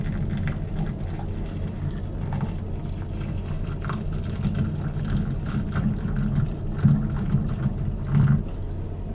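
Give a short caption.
Water pouring from a kettle into a plastic infuser basket in a glass teapot.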